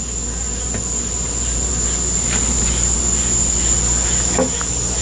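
Steady, high-pitched insect chorus running on without a break, with a couple of faint knocks as the hive covers are lifted off.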